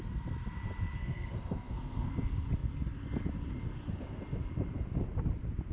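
Whine of an RC car's Hobbywing Max6 1650kv brushless motor, faint and fading slightly lower in pitch as the car runs away down the road, under a loud low rumble.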